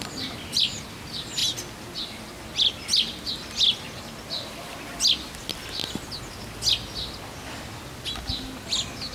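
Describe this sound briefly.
Small songbirds chirping, many short high notes repeating throughout.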